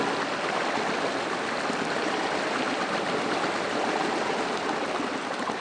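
Rushing water flowing steadily, then fading out near the end.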